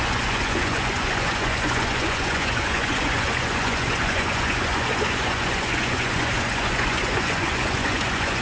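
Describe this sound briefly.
Heavy mountain stream running: a steady, even rush of water with no breaks or changes.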